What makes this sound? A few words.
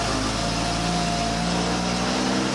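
truck engine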